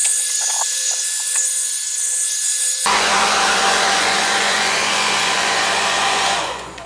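Handheld hair dryer blowing steadily over the fur of a bobcat mount on its cool setting. Its sound shifts about two and a half seconds in as it is moved down to the legs, and it switches off about six and a half seconds in, followed by a few light handling knocks.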